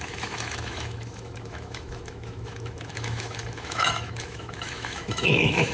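Motorcycle drive chain being handled and worked over the rear sprocket: metal links rattling and clinking, with a sharp clink about four seconds in and a quick run of clinks near the end, over a low steady hum.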